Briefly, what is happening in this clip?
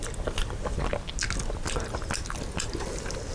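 Close-up mouth sounds of a person eating rice and chicken curry with her hands: wet chewing and lip smacking, with many sharp clicks and a few longer, louder wet sounds.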